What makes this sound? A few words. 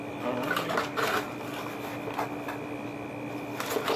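plastic bag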